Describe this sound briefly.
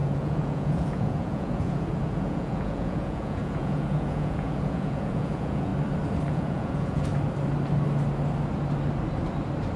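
Steady drone of a working AXE 10 telephone exchange's equipment room: air and fan noise with a low electrical hum that swells and fades several times.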